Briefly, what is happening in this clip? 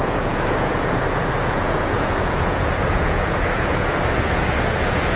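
Steady rush of ocean surf breaking on the shore, with some wind on the microphone.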